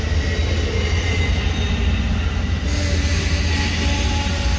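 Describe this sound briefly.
Amtrak Superliner passenger cars rolling past close by: a steady rumble of wheels on the rails, with faint high wheel squeal mixed in.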